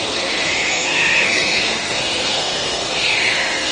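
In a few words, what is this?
bird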